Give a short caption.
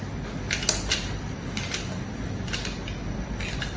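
A blade cutting and prying a torn rubber handlebar grip off a BMX bar: faint scattered clicks and scrapes.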